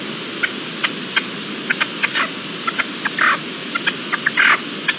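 A quick, irregular series of short ticks and clicks over a steady outdoor hiss, with two longer, scratchier sounds about three and a half and nearly four and a half seconds in.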